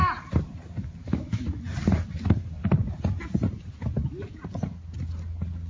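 Horse's hoofbeats: a Hanoverian mare's hooves striking the ground in a run of knocks, about two to three a second, with a short wavering high-pitched sound right at the start.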